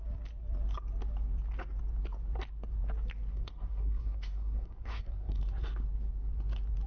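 Close-miked chewing and biting of a soft bread sandwich filled with purple rice and cream: many short mouth clicks and smacks, several a second, over a steady low hum.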